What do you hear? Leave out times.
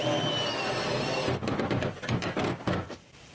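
A few light taps.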